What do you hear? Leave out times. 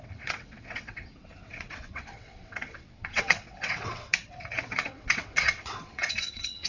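Loose metal clamps, wedges and rods clinking and knocking as they are pried off the metal frame of a sand-casting mould. It is an irregular run of sharp clicks and clanks, a few of them ringing briefly.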